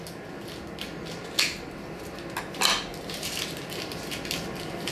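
Parchment paper crinkling as it is folded and snipped with scissors, with two sharper crackles about a second and a half and three seconds in.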